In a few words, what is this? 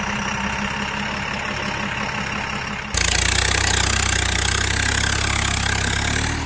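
truck engine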